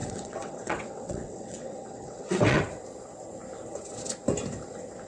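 Kitchen handling sounds: a few light knocks and clicks, with one louder clunk about two seconds in.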